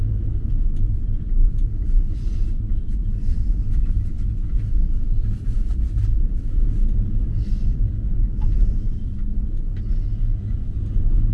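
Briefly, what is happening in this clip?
Steady low rumble inside a Sigma Diamond gondola cabin travelling along the haul rope between towers, with faint clicks now and then.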